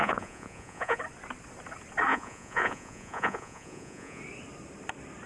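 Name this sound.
boat clatter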